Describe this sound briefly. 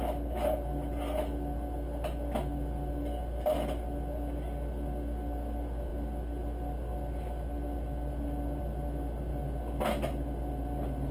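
Small clicks and clinks of hand tools and metal parts being handled at a motorcycle engine.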